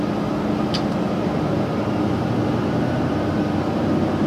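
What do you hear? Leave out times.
Diesel engines of a JR Shikoku 2700-series tilting express railcar pulling away from the station, heard inside the carriage: the engine note climbs steadily as the train accelerates.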